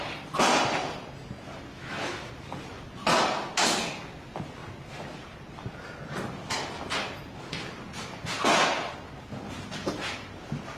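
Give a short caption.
Gas-powered game guns firing in a large, echoing hall.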